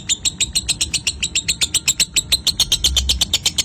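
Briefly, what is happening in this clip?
Fischer's lovebird singing a long, unbroken 'ngekek'.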